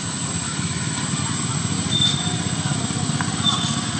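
A low, steady engine drone with a fast even pulse, like a motor idling, under a thin high steady whine; two faint short chirps come about two seconds and three and a half seconds in.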